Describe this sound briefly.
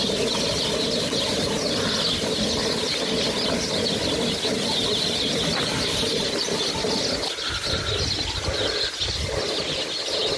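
Birds chirping steadily over the squirts of a cow being hand-milked by two milkers into a steel bucket.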